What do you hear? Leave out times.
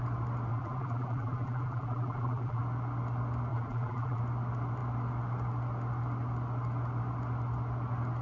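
A steady, unchanging low hum, with faint rapid ticking over it.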